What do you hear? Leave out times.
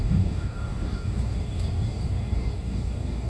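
Low rumble of an approaching diesel locomotive.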